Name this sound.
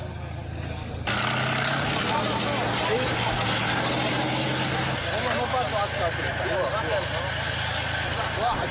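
tank engine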